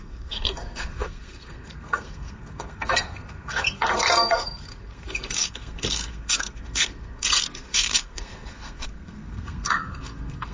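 Ratchet spanner clicking in short runs as exhaust header flange bolts are undone, with sharp metallic clinks of the tool on the bolts.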